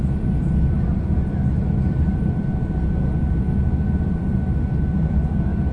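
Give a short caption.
Harbour passenger ferry under way at cruising speed: a steady low engine drone with water rushing past from the wake, and a thin steady whine above it.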